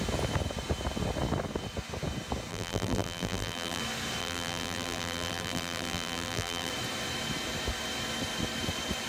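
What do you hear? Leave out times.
KC-135 flight-deck noise in the climb after take-off.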